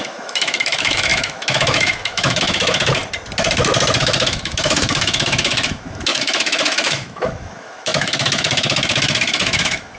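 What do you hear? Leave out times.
A turning tool cutting into a large wooden blank spinning on a wood lathe.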